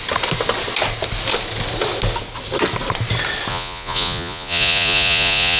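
Sharp clicks and knocks of an air-line coupling and fittings being handled, then about three-quarters of the way in a steady loud hiss of compressed air starts as the turbocharged Golf's intake tract is pressurised for a boost leak test.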